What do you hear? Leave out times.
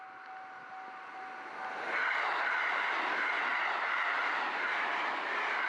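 A Sanyo Electric Railway 5030-series electric train passes over a level crossing.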